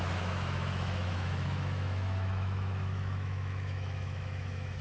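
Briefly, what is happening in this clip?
2003 Dodge pickup's engine running under load as it pushes snow with a plow blade. Its note changes several times.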